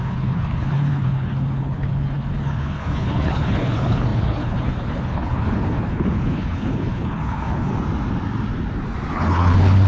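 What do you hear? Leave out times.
A diesel semi truck's engine running steadily as the truck pulls away.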